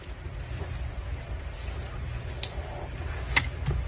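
Vellum paper handled by hand on a cutting mat as its gusset sides are folded in and pressed flat: a few faint, crisp ticks and rustles over a low steady hum.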